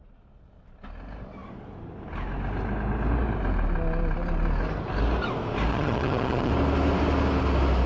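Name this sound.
truck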